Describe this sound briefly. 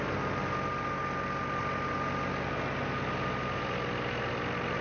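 FIAT (New Holland) 480 tractor's three-cylinder diesel running steadily under PTO load, driving a wheat thresher, with a steady high whine over the engine's drone.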